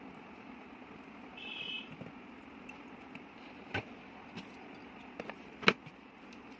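Steady low background hum, with two sharp clicks about three and a half and five and a half seconds in and a brief high tone about one and a half seconds in.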